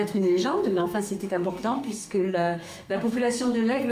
L'Aigle, France - Histoire du marché de l'Aigle
Histoire du marché de l'Aigle racontée au Cafisol.